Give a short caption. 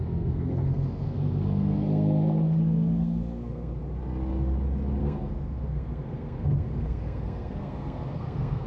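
Car driving along a city street, heard from inside the cabin: steady engine and tyre rumble.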